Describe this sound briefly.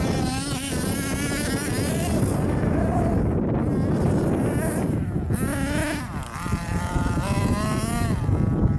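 Hobao Hyper ST radio-controlled truck's engine revving as it is driven, its pitch rising and falling again and again.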